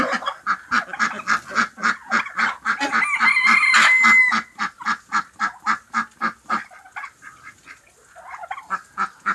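Domestic ducks quacking in a fast, even run of short calls, about five a second, with a brief high whistle-like note about three seconds in. The calls stop for a moment after about seven seconds and come back faintly near the end.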